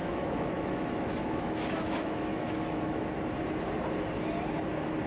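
Running noise inside a 415-series electric train car travelling at about 80 km/h: a steady rumble of wheels on rail with a steady hum running through it.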